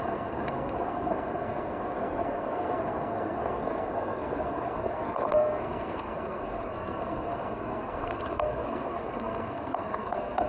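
Steady rush of river water flowing over a shallow ford. Sharp plastic clicks from a toy Barbie kids' spincast reel break through it: a pair about five and a half seconds in as the line is cast, one more a few seconds later, and a quick run of four or five near the end.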